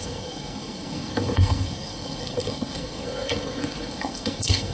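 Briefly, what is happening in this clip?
Small metal hand tools clicking and scraping against a diecast metal toy car body as it is worked by hand. Sparse light clinks.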